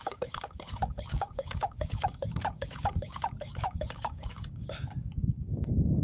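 Hand pump of a plastic garden pressure sprayer being worked in quick strokes, about three a second, each with a short rising note, building air pressure in the tank before spraying. The pumping stops about five seconds in and a louder low rushing noise takes over.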